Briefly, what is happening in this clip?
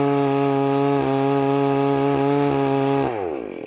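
Two-stroke chainsaw with an extra-long bar ripping lengthwise through a eucalyptus hardwood billet on a guide rail, held at full throttle at a steady pitch; its chain's teeth are filed down to their minimum.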